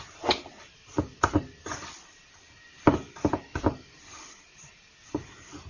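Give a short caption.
A spoon stirring a thick courgette and cocoa cake batter in a bowl, with irregular clicks and knocks against the bowl's side.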